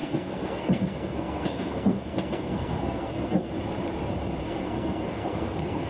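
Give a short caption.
Passenger car of a moving suburban train running at speed, its wheels rumbling steadily on the track.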